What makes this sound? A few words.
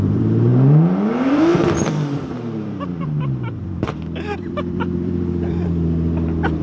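car exhaust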